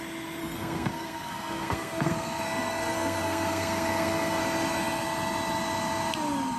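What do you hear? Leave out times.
1993 Numatic Henry vacuum cleaner switched on.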